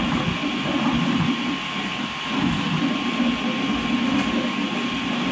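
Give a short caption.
Two Prusa i3 MK3S-type 3D printers, an original and a Fysetc clone, printing side by side: their stepper motors whir in a warbling pattern that changes pitch with each move, over the steady hiss and thin whine of the cooling fans.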